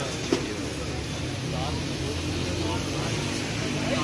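Busy street ambience: several voices chattering in the background over a steady low rumble of traffic, with one sharp click about half a second in.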